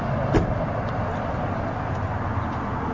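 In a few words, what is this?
vehicle engine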